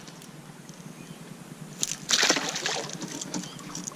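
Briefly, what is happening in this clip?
Scattered sharp clicks and knocks of fishing pliers, lure and tackle being handled in a canoe while a fish is unhooked, over water sloshing against the hull.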